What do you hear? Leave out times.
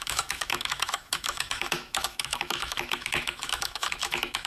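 Rapid typing on a HyperX mechanical keyboard with red linear switches: the keystrokes are plastic-sounding clacks of the keys bottoming out.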